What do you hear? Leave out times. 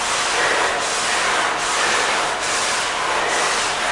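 A man breathing hard in a steady rhythm of short, hissing breaths while exercising.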